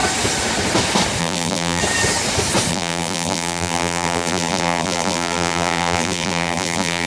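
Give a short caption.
Royal Train passing at speed, its coaches top-and-tailed by Class 67 diesel locomotives.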